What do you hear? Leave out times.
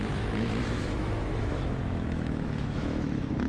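Motocross bike engine running under changing throttle.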